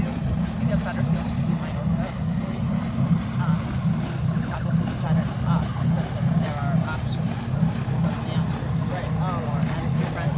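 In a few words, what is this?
boat engine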